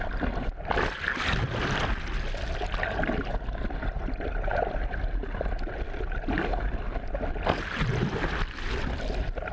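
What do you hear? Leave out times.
Water rushing and gurgling around a GoPro's waterproof housing as it is held underwater on a pole, over a steady low boat rumble.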